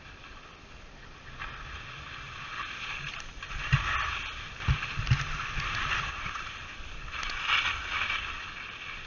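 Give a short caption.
Skis sliding and scraping down steep snow, with a steady hiss and several dull thumps as the skis land turns.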